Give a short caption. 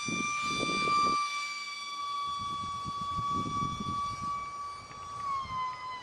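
Electric ducted fan of a micro RC jet (UMX F-16 EDF unit) whining as it flies, its pitch jumping up and gliding back down between a lower and a higher level several times as the throttle is opened and closed.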